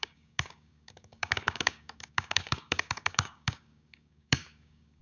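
Typing on a computer keyboard: a quick run of key clicks, then a pause and one louder single key press over a second later.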